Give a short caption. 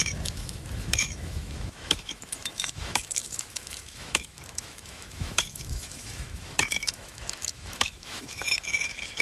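A hatchet chopping into clear lake ice: irregular, sharp strikes, with ice chips clinking and shattering.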